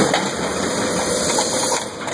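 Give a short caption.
Tomato weighing and bagging machinery running: a NEWTEC multihead weigher and an H-Tech bag-on-roll heat-seal bagger.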